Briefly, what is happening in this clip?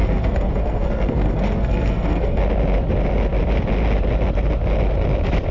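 Wind buffeting a GoPro action camera's microphone on a moving road bike, a steady low rumble with road noise underneath.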